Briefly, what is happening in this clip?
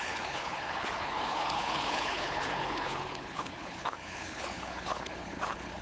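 A car passing on a wet, snowy street.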